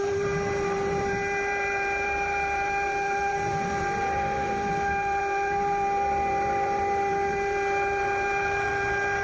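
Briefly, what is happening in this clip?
CNC router spindle running with a steady whine and overtones while its bit cuts grooves in an aluminium composite panel, with a rough cutting noise underneath.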